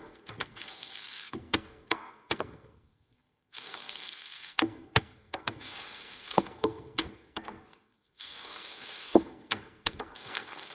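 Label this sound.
paper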